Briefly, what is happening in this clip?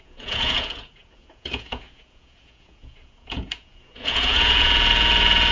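Domestic sewing machine top-stitching along a folded fabric strap.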